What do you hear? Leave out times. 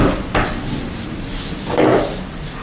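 A toddler's hands slapping a wooden tabletop: four separate knocks.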